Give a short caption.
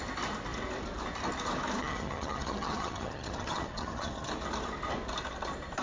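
Busy market-stall ambience.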